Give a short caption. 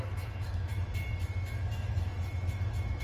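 Diesel locomotive of an approaching ballast train, its engine a steady low rumble that slowly grows louder as it nears.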